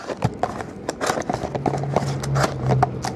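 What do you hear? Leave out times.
Plastic shrink wrap and foil trading card packs crinkling and crackling as sealed card boxes are unwrapped and opened, with the packs rustling and scraping as they are handled and stacked. The crackling is irregular and dense, full of sharp little clicks.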